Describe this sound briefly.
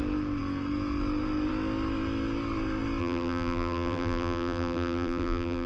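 Honda CRF250L's single-cylinder four-stroke engine running steadily under way, its pitch dipping and recovering a few times with throttle changes.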